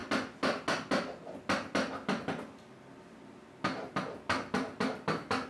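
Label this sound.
pen tapping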